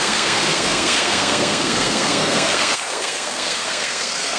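Water jetting from a hose's spray nozzle onto a concrete enclosure floor: a steady hiss, slightly quieter from about three seconds in.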